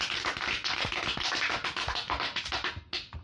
Sound effects > Human sounds and actions
multiple people clapping (really just many recordings of me clapping combined)
clapping, clap, claps, handclap, applause